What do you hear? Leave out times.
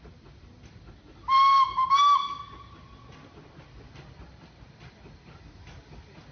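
Small saddle tank steam locomotive approaching and passing.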